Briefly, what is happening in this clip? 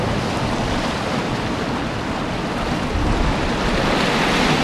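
Ground swell washing against shore rocks, a steady rush of surf.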